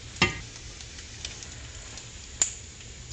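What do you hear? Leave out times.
Bacon sizzling in hot grease in a cast iron skillet, with metal tongs clicking as the strips are turned and lifted out.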